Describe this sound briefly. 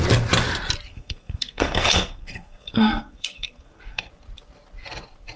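Self-adhesive vinyl film crinkling and rustling in short, irregular bursts as it is folded and pressed over a stool corner, with a snap-off utility knife slicing through the film.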